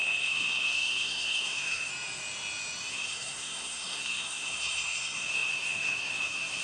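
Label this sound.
polisher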